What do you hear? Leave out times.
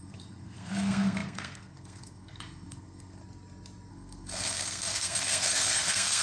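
Irregular crinkling of a plastic seasoning bag and sauce being poured onto raw pork in a stainless steel bowl.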